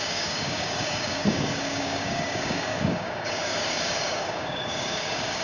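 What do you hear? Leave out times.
Class 60 diesel locomotive running as it slowly hauls a loaded train of hopper wagons round curves, with a steady engine hum.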